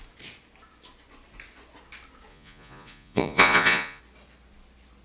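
Scattered clicks and taps of a German shepherd's claws and a wooden block on a tile floor, then a loud, harsh burst under a second long about three seconds in.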